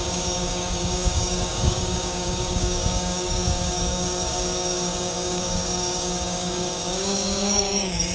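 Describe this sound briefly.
DJI Phantom 4 quadcopter hovering, its propellers giving a steady whine.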